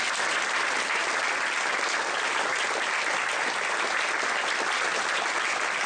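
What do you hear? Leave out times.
Audience applauding after a live performance: dense, steady clapping at an even level throughout.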